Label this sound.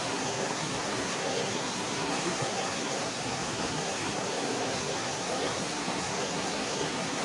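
stream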